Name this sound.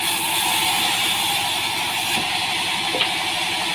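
band saw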